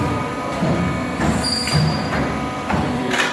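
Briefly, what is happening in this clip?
CNC tube bending machine running a bend cycle: steady whining tones from its drives with a few sharp metallic clanks as the bend head, clamps and tube move. The loudness drops briefly just after the last clank.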